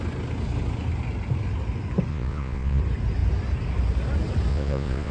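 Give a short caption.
Road traffic passing close by.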